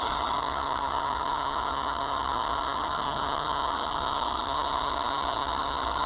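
Hot air rework station blowing a steady hiss of hot air over an iPhone 6 Plus logic board; the airflow cuts off abruptly near the end.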